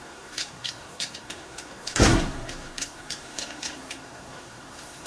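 Light, sharp clicks at an uneven pace, a few a second, with one much louder thump about two seconds in.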